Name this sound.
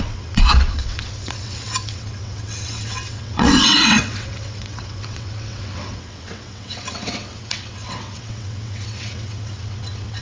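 knife chopping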